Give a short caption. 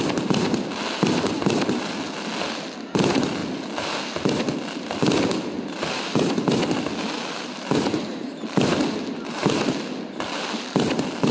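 Fireworks display.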